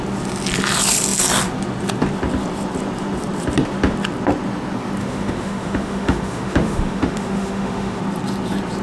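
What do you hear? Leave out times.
Knife slicing through the fat of a slab of raw beef ribs.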